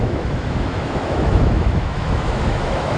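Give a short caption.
Ocean surf washing and breaking against a rock ledge, with wind buffeting the microphone.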